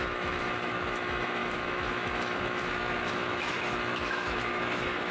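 Electric stand mixer running steadily, its beater turning through thick mashed sweet potato pie filling in a steel bowl, with a motor hum throughout. A few light clicks come near the middle.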